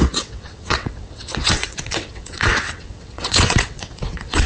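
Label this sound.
clay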